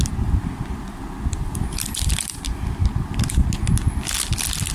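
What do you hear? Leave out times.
Clear plastic bag crinkling in irregular bursts, with a few sharp clicks, as it is squeezed and handled around a bicycle chain, over a steady low rumble.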